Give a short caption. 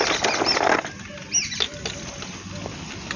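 Small unfired clay diyas clinking and clattering against one another as they are handled and set down around a pile of clay pots, in several spells of quick clicks.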